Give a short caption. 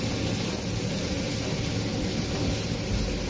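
Smash burger patties of ground beef sizzling in a hot nonstick frying pan: a steady, dense hiss.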